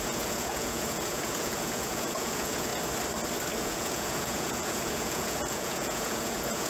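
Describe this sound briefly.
Steady rain falling, an even hiss with a few sharper drop hits now and then.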